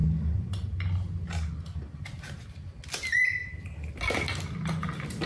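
Knife cutting a pomegranate and pieces set down on plates: a string of small clicks and knocks, with a short high squeak about three seconds in.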